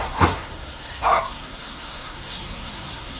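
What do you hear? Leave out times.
A dog barking in short, irregular bursts.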